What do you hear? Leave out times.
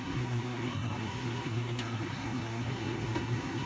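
CNC lathe deep-drilling a titanium bar under flood coolant: a steady machine hum, with the hiss of coolant and the drill cutting. A few sharp ticks come now and then.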